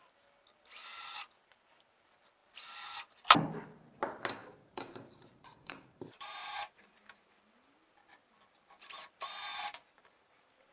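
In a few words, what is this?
cordless drill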